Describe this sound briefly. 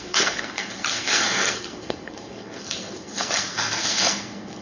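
Foil booster-pack wrapper of Pokémon trading cards being torn open and crinkled by hand, with paper inserts pulled out: a run of short, irregular crackling rustles with a few sharp snaps.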